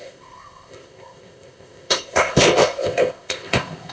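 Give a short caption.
Metal utensils clinking and scraping against a crockpot and dishes as a cooked chuck roast is lifted out of the pot.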